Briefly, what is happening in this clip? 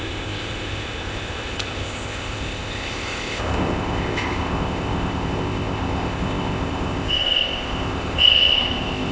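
Harbour ambience at a ferry quay: a steady low mechanical hum from docked ferries and port machinery.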